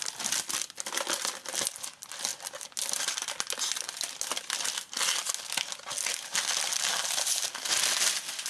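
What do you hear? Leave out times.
Clear plastic wrapper crinkling and crackling continuously as a paper pad is pulled out of its sleeve and the plastic is handled.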